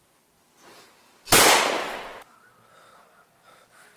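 A single loud bang about one and a half seconds in, dying away over about a second before cutting off abruptly.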